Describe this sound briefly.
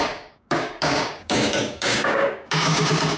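Hand tools working on a rusty steel box lock as it is taken apart.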